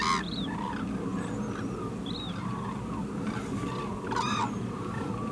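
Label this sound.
crane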